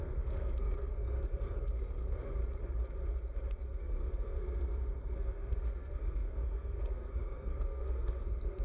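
Wind and road noise on a handlebar-mounted GoPro microphone while riding a road bike: a steady heavy low rumble with tyre hiss and a few faint clicks.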